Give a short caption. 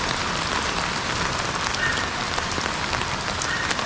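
Steady rain falling and pattering on street surfaces.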